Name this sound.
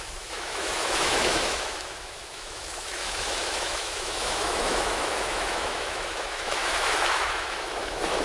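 ocean waves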